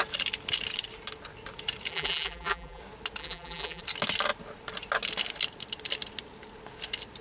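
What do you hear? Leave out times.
Small hand screwdriver unscrewing screws from the hard plastic body of a vintage Kenner M.A.S.K. Jackhammer toy car. There are irregular clicks and rattles as the screws turn and the plastic vehicle is handled and turned over.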